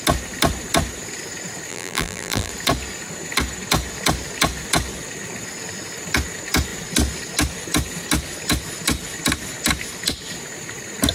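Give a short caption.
Hammer blows on a wooden gate frame.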